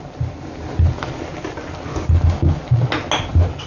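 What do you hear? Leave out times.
Wooden spatula knocking and scraping against a metal pot while cooked rice is turned over, in soft, irregular taps and scrapes.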